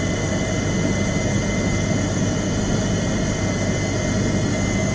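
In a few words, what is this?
car engine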